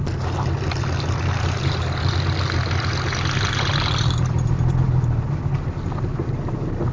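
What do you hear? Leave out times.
Small boat engine idling steadily as a low hum.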